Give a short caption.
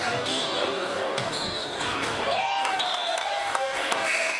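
Basketball game sounds in an echoing gym: a ball bouncing on the hardwood floor, sneakers squeaking, and many indistinct voices of players and spectators calling out.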